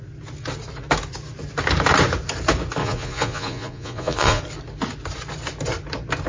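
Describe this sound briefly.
The plastic housing of a Canon PIXMA TS5160 printer's power supply unit is being fitted into its plastic bay in the printer base, giving a run of light plastic clicks and rattles.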